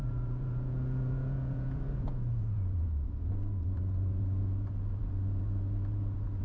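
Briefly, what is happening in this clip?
Nissan 240SX's engine through an aftermarket exhaust, heard from inside the cabin while driving.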